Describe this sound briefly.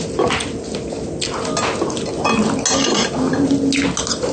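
Someone eating roasted fish: quiet chewing and scattered clicks and scrapes of a plastic utensil against a plate.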